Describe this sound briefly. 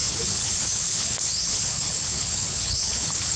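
Forest ambience.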